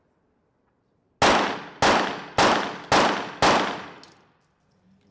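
A five-shot rapid fire pistol series: five .22 Short pistol shots in quick, even succession, a little over half a second apart, each trailing off in the reverberant indoor range.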